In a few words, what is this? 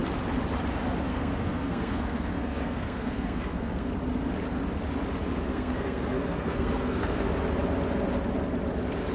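ocean waves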